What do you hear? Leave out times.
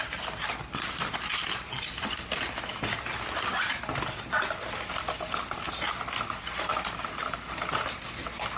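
Hands unpacking a plush toy from its cardboard box.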